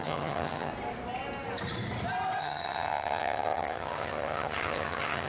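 Indoor volleyball rally in a large sports hall: the ball struck several times, shoes squeaking on the court, and players' voices calling out.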